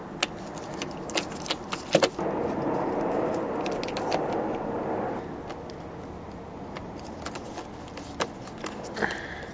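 Screwdriver backing out the sun visor's mounting screws in a car headliner: many small, irregular metallic clicks and scrapes. A louder stretch of rubbing noise runs from about two to five seconds in.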